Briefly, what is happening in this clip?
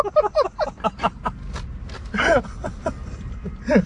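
Two men laughing.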